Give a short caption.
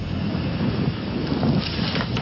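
Car tyre rolling over and crushing blocks of dry instant noodles, with a run of crackling crunches, over the low steady sound of the car's engine.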